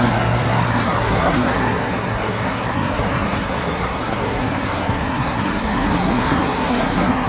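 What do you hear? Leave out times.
Road traffic passing on a seaside avenue: steady traffic noise.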